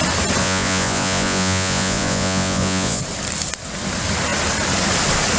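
Creek water rushing and cascading over boulders, a steady rush that dips briefly a little past halfway.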